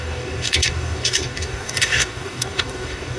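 Irregular light clicks and metallic taps of hands working small nuts onto screws through thin aluminum bottle parts. Near the end a hand reaches among the hand tools on the bench.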